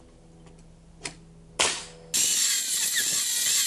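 Pneumatic nail gun firing twice into pine boards, a lighter shot then a sharp loud one about half a second later. Then a table saw starts ripping a pine board, a loud steady cutting sound with a wavering whine.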